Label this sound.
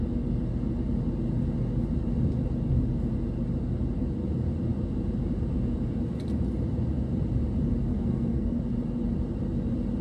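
car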